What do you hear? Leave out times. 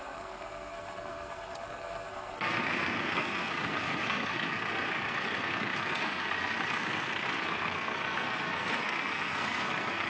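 Tractor-drawn sod harvester running: a dense, steady mechanical rattle of the cutter and conveyor over the tractor engine, with a few sharp knocks.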